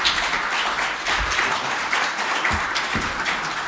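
An audience applauding: a steady patter of many hands clapping.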